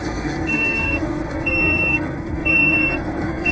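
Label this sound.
reversing alarm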